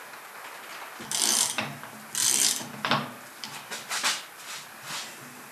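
Workshop handling of metal parts and tools: a click, two short scrapes about one and a half and two and a half seconds in, then a few sharp clicks and knocks.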